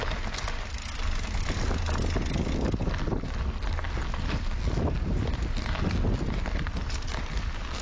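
Wind buffeting the microphone: a loud, rough, continuous low rumble with frequent small clicks and rattles mixed in.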